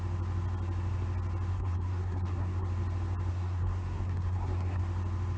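A steady low hum with a faint high-pitched whine above it, unchanging throughout.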